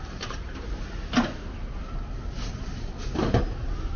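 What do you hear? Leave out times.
Food-stall clatter of metal cups and utensils.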